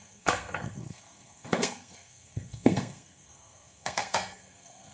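A few short knocks and clinks of kitchen items being handled, in four small clusters, the loudest about three seconds in.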